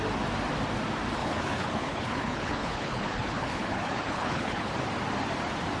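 Steady roar of busy city street traffic, an even wash of noise with no single event standing out.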